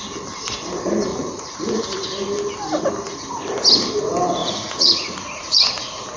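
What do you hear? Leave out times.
Birds calling.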